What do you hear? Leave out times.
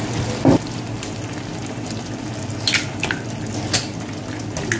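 Milk and sliced onions simmering in a nonstick pan with a steady soft sizzle, broken by an occasional knock. A wooden spoon stirs through the mixture.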